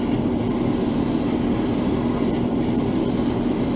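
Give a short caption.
Airbrush compressor running steadily with a constant hum, under the hiss of air through the airbrush as it sprays a silver base coat onto a lure.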